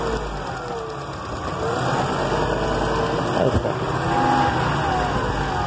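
Volkswagen Bora 2.5's inline five-cylinder engine idling evenly with no misfire, its missing spark on cylinder 5 cured by a repaired engine computer. A brief knock a little past the middle.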